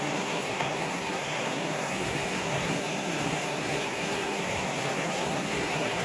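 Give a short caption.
Grain sorting machine for mung beans running steadily: a constant, loud machine hum and hiss with no change in pace or pitch.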